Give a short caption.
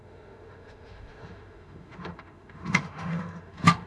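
A string of sharp knocks and low clunks, with quieter shuffling between, as a porcelain toilet is shifted and lined up over its closet bolts.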